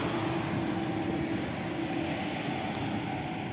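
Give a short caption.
A heavy vehicle passing on a road: a steady engine hum over continuous tyre and road noise.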